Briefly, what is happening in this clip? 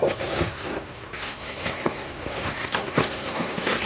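A disposable diaper and baby clothes rustling and crinkling as a diaper is changed, with scattered sharp crackles.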